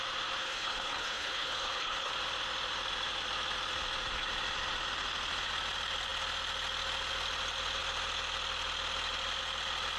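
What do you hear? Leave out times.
Cummins ISM 10.8-litre inline-six diesel engine idling steadily out of the truck.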